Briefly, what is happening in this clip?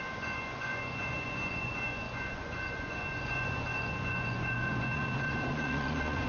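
Canadian National freight train rolling by: a steady low rumble under several steady high-pitched ringing tones.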